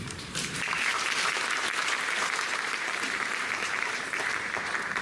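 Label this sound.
applause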